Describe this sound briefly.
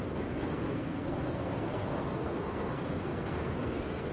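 Freight train of tank cars rolling over a steel trestle bridge: steady wheel-on-rail noise from the passing cars.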